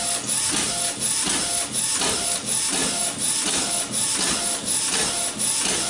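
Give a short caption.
Desktop A4 UV flatbed printer printing.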